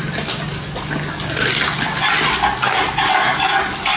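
Dogs eating raw chicken from stainless steel bowls: wet, irregular chewing and smacking that gets louder and busier about two seconds in.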